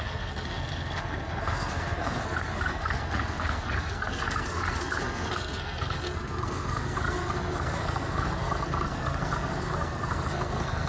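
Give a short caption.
Engine of a small tracked farm carrier running as the machine drives along.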